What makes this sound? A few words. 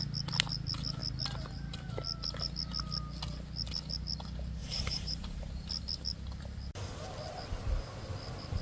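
insect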